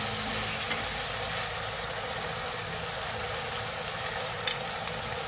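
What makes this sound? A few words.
stir-frying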